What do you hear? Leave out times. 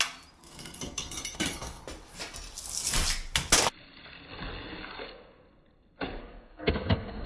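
A steel bar knocking and prising at a course of brick-on-edge over a door opening: a run of sharp metal-on-brick knocks and scrapes.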